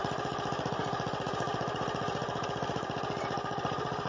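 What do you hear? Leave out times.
Small gasoline engine of a Planet Jr BP1 walk-behind tractor running steadily under load as it pulls a three-row seeder across tilled soil.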